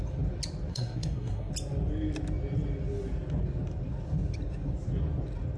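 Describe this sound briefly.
Scattered sharp little clicks and taps of a precision screwdriver and small metal parts on an opened iPhone 11, over a steady low rumble.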